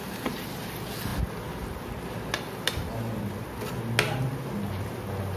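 A metal spoon stirring a thick gravy in a nonstick kadai, knocking and scraping against the pan with about five sharp clicks over a steady hiss.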